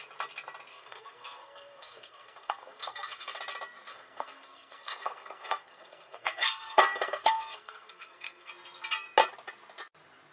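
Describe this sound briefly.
Stainless steel containers and a threaded rod being handled and fitted together: irregular metallic clinks, taps and scrapes.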